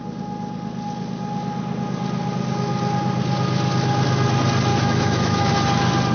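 Diesel locomotive at the head of a double-stack container train approaching and passing close by: the low engine hum and a steady high whine grow louder to a peak about five and a half seconds in, with rising wheel and rail noise, and drop off near the end as the locomotive goes by.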